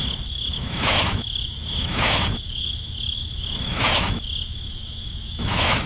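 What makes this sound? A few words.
sand scooping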